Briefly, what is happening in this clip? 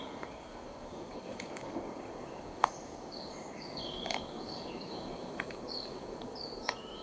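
Small songbirds singing in a spruce forest.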